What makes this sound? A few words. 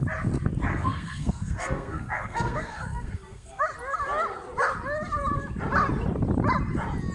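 dog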